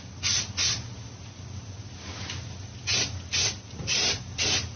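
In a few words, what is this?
spray can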